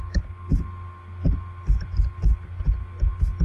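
Computer keyboard being typed on: a quick, uneven run of about fifteen dull keystrokes over a steady low hum.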